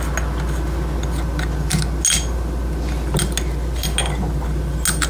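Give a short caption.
Light metallic clicks and clinks as the stainless top collar of a pull-down kitchen faucet spray head is worked loose and lifted off.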